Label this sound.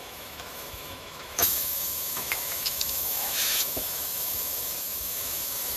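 tire air leak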